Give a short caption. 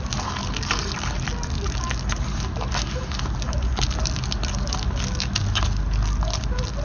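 Thick banana bread batter with walnuts being folded by hand in a stainless steel bowl: wet squishing.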